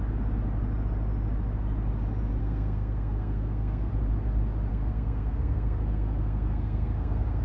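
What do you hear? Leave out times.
Steady rumble and hiss of an Airbus A330 airliner's jet engines on final approach with its landing gear down.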